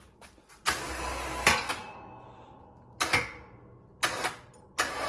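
Electric ATV winch on a snowplow mount, its motor run in four short bursts to work the plow blade. The first burst, about a second in, lasts about a second; three shorter ones follow near the end.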